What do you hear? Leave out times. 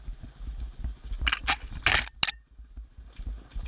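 Yamaha WR250R's 250 cc single-cylinder four-stroke engine running as the dirt bike is ridden along a rough trail, with wind buffeting the microphone.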